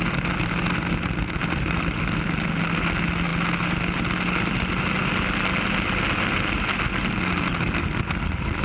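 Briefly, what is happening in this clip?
Racing kart's single-cylinder engine running at steady speed under load, heard from on board.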